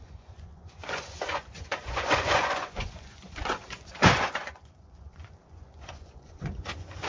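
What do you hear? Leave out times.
Plastic bags full of empty aluminum cans rustling and the cans clattering inside as they are lifted and set down, in irregular bursts with a few sharp knocks.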